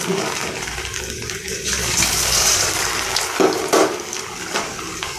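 Potato pieces deep-frying in hot oil, the oil sizzling and bubbling steadily around the freshly added, still-damp potatoes. Two sharp clicks come close together about three and a half seconds in.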